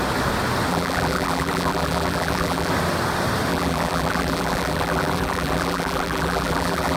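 Mountain river rushing over rocks in a small rapid: a steady, even rush of water.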